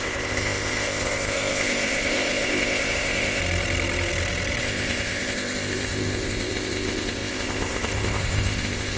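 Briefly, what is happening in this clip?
2018 Chevrolet Cruze's 1.4-litre turbocharged four-cylinder idling steadily with a misfire: the cylinder 1 fuel injector is not firing.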